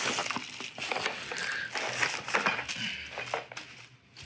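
Cardboard box and packing inserts being handled, giving a busy run of crackles, rustles and scrapes that thins out near the end.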